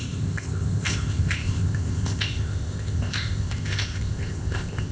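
Close-up eating sounds: chewing a fresh rice-paper roll with crisp raw vegetables, giving irregular sharp clicks about every half second. A steady low hum runs underneath.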